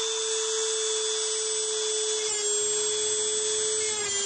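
Dremel rotary tool with a cut-off wheel whining at high speed, then grinding into a solid steel pedal spindle in the second half, sending off sparks. Its pitch dips slightly as the wheel loads up in the cut.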